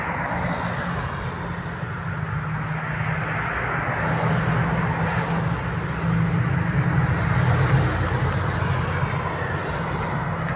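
Road traffic: cars passing close one after another on a wet, slushy road, each a swell of tyre hiss that rises and fades, over a steady low engine rumble.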